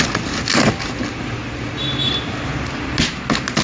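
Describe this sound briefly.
Packing tape and corrugated cardboard being ripped off a sealed shipping carton: a string of about eight short tearing rips.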